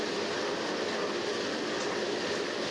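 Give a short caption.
Whirlpool bathtub with its jets on: the pump running steadily and the water churning and bubbling in the tub.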